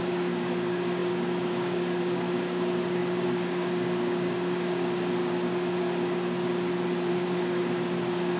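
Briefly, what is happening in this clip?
Kitchen range hood fan running with a steady low hum.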